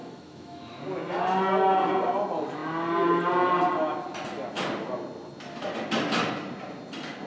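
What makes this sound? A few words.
cattle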